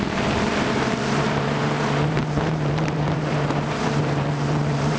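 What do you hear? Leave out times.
Motors and propellers of a small camera drone running steadily, their whine stepping to a new pitch several times as the craft manoeuvres, with wind buffeting the microphone.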